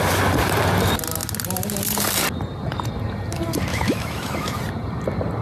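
A baitcasting reel's line-out clicker ratcheting rapidly for about a second and then cutting off suddenly: line being pulled off the reel by a fish taking the bait. Before it come a few sharp knocks.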